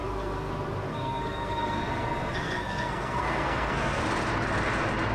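Elevator car running up its shaft: a steady mechanical rumble with a thin whine, growing louder over the last couple of seconds.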